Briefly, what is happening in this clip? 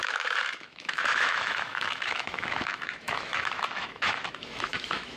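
Frozen corn kernels rattling out of a plastic bag into black plastic meal-prep containers, the bag crinkling, in three spurts of pouring.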